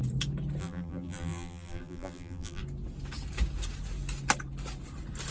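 Eating sounds: a sip through a straw, then chewing and the crinkle of a paper sandwich wrapper as scattered clicks and crackles, over a steady low hum.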